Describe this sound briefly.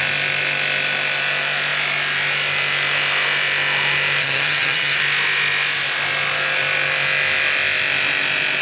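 Electric pressure washer running steadily: a motor-and-pump hum under the continuous hiss of the water jet spraying over a motorcycle.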